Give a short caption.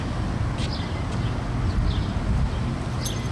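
Outdoor ambience: small birds chirping faintly and intermittently over a steady low rumble.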